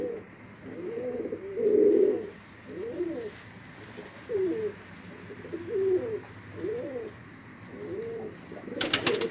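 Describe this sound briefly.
Domestic pigeons cooing, low calls following one another almost without pause from several birds.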